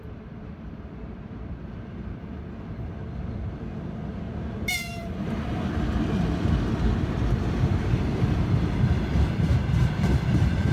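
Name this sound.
freight train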